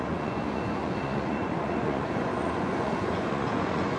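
Diesel freight locomotive approaching with a steady rumble, growing slightly louder.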